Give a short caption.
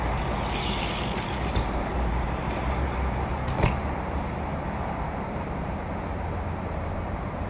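Steady low rumble of outdoor noise, like road traffic, with a few sharp clicks and knocks from BMX bikes riding the concrete ramps.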